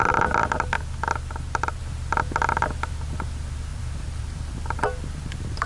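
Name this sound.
vehicle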